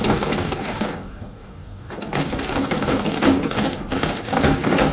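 Hand wire whisk beating thick custard (crème pâtissière) in a stainless steel saucepan over the heat: rapid clicking and scraping of the wires against the pot, with a short pause about a second in. The whisking is kept up without stopping so the thickening cream does not catch and burn on the bottom.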